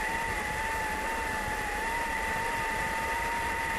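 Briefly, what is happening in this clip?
Wind rushing over the camera microphone in paraglider flight, steady throughout, with a steady high tone that wavers slightly in pitch above it.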